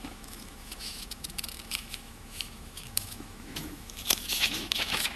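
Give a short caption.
Thin Bible pages being leafed through by hand: a faint, irregular run of quick papery flicks and rustles as the pages turn.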